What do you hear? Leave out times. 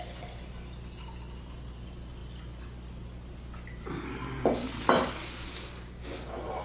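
Liquid poured from a bottle into a drinking glass.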